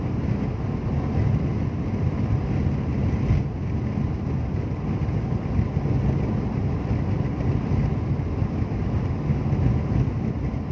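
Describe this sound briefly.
Steady cabin noise of a car cruising on an expressway: an even rumble of road and engine noise heard from inside the car, with no change in pace.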